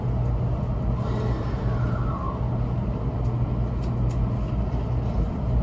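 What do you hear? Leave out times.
Steady low hum inside the passenger cabin of an N700S Shinkansen car standing at a station.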